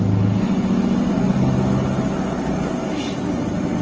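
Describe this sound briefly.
Heavy Scania tractor unit's diesel engine running steadily with a deep, even hum.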